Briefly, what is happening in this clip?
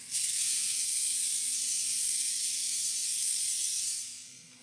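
Compressed air hissing from a robot's vacuum suction-cup gripper as it picks up laser-cut steel parts: a brief hiss.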